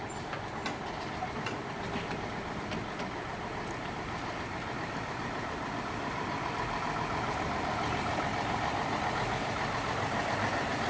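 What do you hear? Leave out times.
Scania 112 truck's 11-litre straight-six diesel running as it tows a box trailer slowly past at close range.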